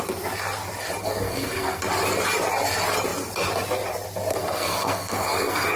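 A ladle stirring and scraping through milk in a metal pot as the milk is boiled down. A few sharp clinks sound where the ladle knocks the pot, the loudest about three seconds in.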